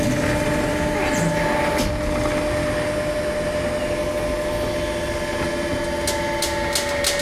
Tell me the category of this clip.
Sound effects > Other mechanisms, engines, machines